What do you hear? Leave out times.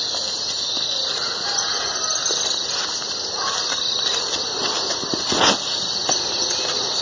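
Steady high-pitched chirring of insects in rural ambience.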